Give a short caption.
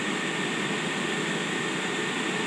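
SNCB class 21 electric locomotive's cooling blowers running steadily: an even whirring rush with a thin, steady high whine, and no coupling clank.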